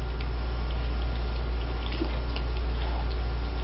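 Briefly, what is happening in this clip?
Skunk eating dry cat food from a bowl, with irregular sharp crunches of kibble, some in quick clusters, over a steady low hum.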